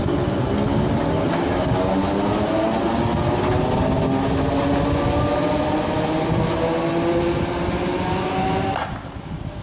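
Electric multiple unit accelerating away: its traction motors whine, rising steadily in pitch, over the rumble of wheels on the rails. The sound cuts off abruptly with a click about nine seconds in.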